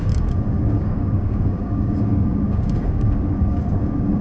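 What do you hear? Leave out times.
DR3000 diesel multiple unit running at speed, heard from inside the carriage: a steady low rumble of wheels on rail with a constant hum.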